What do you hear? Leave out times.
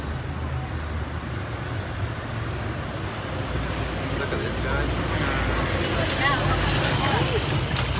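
Wind buffeting the microphone and road rumble from an open electric sightseeing buggy on the move.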